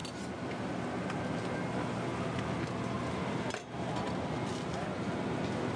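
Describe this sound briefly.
Steady kitchen background noise with a few light metallic clinks of gloved hands and utensils against a stainless steel pan as smoked meat is handled.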